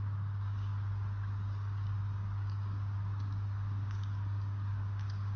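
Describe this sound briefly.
A steady low hum throughout, with faint soft squishes and small clicks of rice being mixed and eaten by hand.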